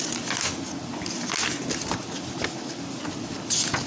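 Pages of a paperback textbook being flipped by hand: several short, soft paper swishes and flutters.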